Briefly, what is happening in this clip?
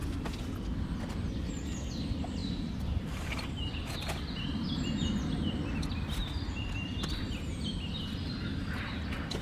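Small birds chirping on and off over a steady low background rumble, with scattered small clicks and scrapes from a spoon and hands working potting soil into a concrete planter.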